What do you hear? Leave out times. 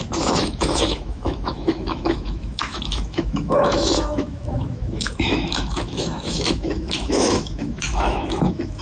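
Chewing and mouth sounds of someone eating rice and curry by hand, with irregular crunches, smacks and short clicks throughout.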